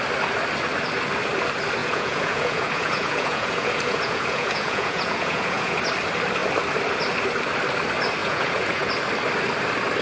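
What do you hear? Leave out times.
Steady rush of running water.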